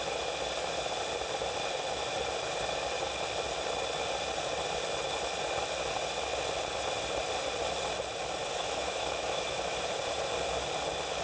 Sound effects > Objects / House appliances
Boiling Water 02
A Rode M5 microphone was placed above an electric kettle containing one liter of water, which was turned on and allowed to begin boiling. The audio was captured using a Zoom H4N multitrack recorder. Then normalized with Audacity.
boiling, electric, hot, kettle, steam, zoom-h4n